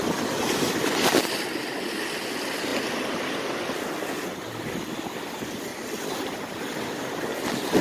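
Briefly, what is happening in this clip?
Steady rushing of wind and surf on an ocean beach, with wind buffeting the phone's microphone.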